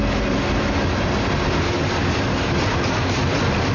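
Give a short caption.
Diesel freight locomotive sounding its horn, a several-note chord.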